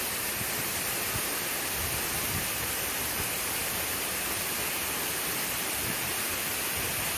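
Waterfall pouring down a steep rock face: a steady, even rush of water.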